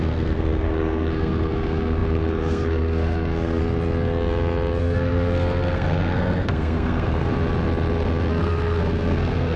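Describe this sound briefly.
Yamaha R3's parallel-twin engine pulling steadily at highway speed, its note slowly rising and falling.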